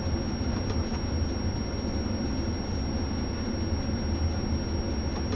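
Steady room tone: a low hum and hiss with a thin, high-pitched whine, and a couple of faint clicks, one about half a second in and one near the end.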